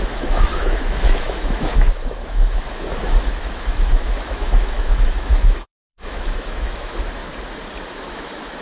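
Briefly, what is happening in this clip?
Fast river current rushing over a shallow riffle.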